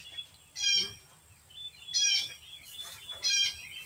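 A bird calling outdoors: three short, similar notes about a second and a half apart.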